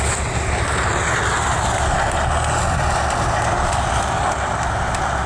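Sugarcane harvester running as it cuts standing cane, a steady mechanical noise.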